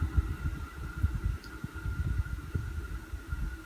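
Ceiling fan running on its slow low speed: a faint steady motor hum over an uneven low rumble of moving air.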